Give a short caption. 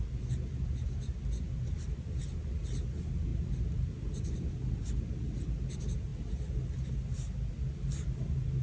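A pen writing on a Hobonichi Cousin planner page: quiet scratching strokes with scattered small ticks, over a faint steady low hum.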